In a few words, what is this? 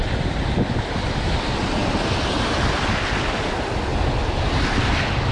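ocean waves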